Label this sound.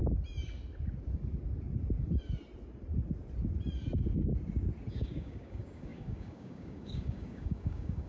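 bird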